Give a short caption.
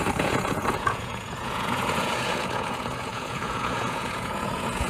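Prototype RC car driving over gravel, its drive motor whining up and down with the throttle over a rattle and scatter of clicks from the loose stones under its tyres.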